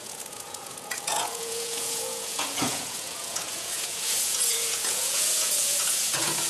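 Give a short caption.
Garlic fried rice sizzling on a steel teppanyaki griddle while two metal spatulas scrape and clack against the plate, spreading and chopping the rice.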